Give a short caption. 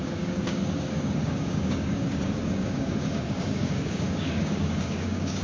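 Cabin sound of a MAN Lion's City GNV city bus under way: the steady drone of its natural-gas engine mixed with road noise.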